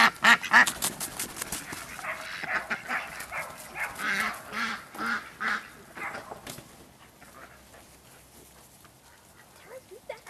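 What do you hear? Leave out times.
A flock of domestic ducks quacking.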